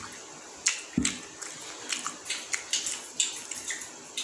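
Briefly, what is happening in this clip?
Eating by hand: rice and meat curry mixed with the fingers on a plate and chewed with the mouth close to the microphone, a steady string of short wet smacks and clicks.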